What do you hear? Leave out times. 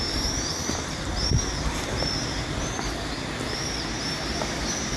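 A bird calling over and over in short, high, arching chirps, over a steady low outdoor rumble.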